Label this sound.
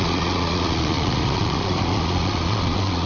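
tractor engine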